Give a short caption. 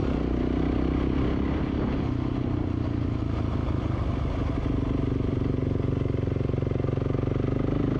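Dirt bike engine running steadily as the bike is ridden along at low speed.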